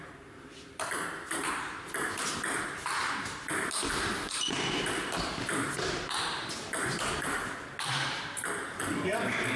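A table tennis rally: the ball clicking off the bats and bouncing on the table, about two hits a second, starting about a second in after a short pause. Voices come in near the end.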